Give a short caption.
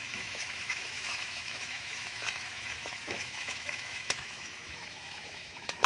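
Food frying in a pan as it is stirred: a steady sizzle that slowly dies down, with a few sharp clicks along the way.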